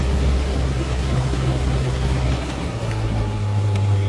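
Single-engine light aircraft's piston engine and propeller running steadily while the plane taxis, heard from inside the cockpit; the engine note changes about three seconds in.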